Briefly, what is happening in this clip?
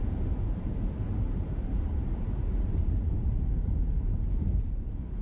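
Steady low rumble of a car driving along a highway, heard from inside the cabin as tyre, road and engine noise.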